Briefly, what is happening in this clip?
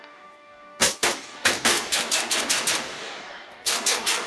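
.223 FN FAL-pattern rifle firing Wolf steel-cased ammunition in several quick strings of shots, each shot with a long echo tail: a couple of pairs.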